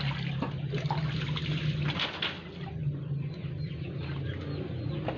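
Water running and splashing, with a steady low hum underneath and a few light knocks.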